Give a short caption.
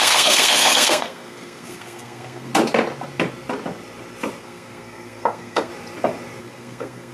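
A cordless drill runs in four short bursts.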